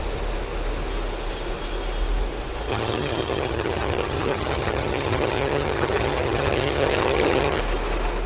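Heavy rain falling on a car's roof and windscreen, heard from inside the cabin over a steady low engine hum.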